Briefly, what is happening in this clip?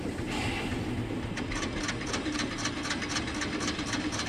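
1919 Krauss 0-8-0 tank steam locomotive running light along the track.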